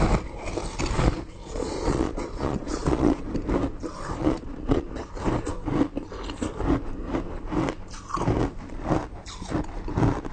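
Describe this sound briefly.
Someone biting into and chewing a block of compacted shaved ice soaked in passion fruit juice: a dense, continuous run of crisp crunches.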